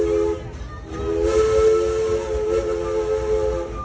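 Steam locomotive whistle blowing a chord of several notes. One blast cuts off about half a second in, and a second long blast runs from about a second in until just before the end. The moving train's low rumble runs beneath it.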